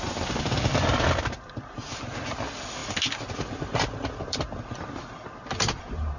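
A car's electric window motor whirs for about two seconds, followed by several sharp clicks. A low steady hum starts near the end.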